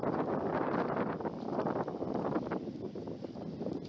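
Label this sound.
wind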